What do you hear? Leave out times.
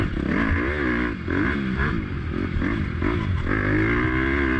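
Racing motorcycle engine revving hard and easing off over and over.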